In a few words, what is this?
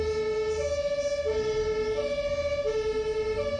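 siren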